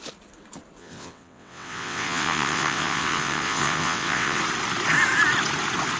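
Shallow rocky stream rushing over stones, coming in loud and steady about one and a half seconds in. Before that, a few soft ticks of footsteps and plants brushing in the undergrowth.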